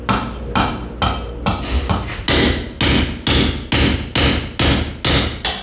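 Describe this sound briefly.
Chisel hammered into a block of athel wood to hollow out an incense censer.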